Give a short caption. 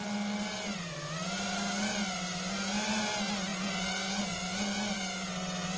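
Racing drone's electric motors and propellers whining in flight, the pitch rising and falling continually with the throttle.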